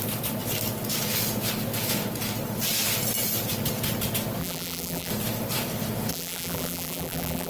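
Gloved hands rolling and pressing an egg-coated cheese stick in a plate of coarse breadcrumbs (bột chiên xù): soft, irregular scratchy rustling of the crumbs, over a steady low hum.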